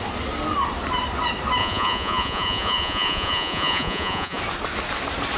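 A bird calling a quick series of short, repeated notes for about three seconds, over a steady low background rumble, with a few light clicks near the end.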